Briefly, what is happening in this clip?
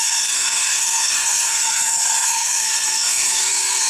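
A power tool running steadily, giving a harsh, hissing grinding noise with a faint steady whine beneath it.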